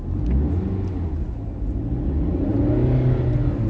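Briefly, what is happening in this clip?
Car engine heard from inside the cabin as the car pulls away and accelerates.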